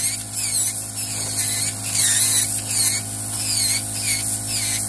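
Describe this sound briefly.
Electric podiatry nail drill with a rotary burr grinding down a thick fungal toenail.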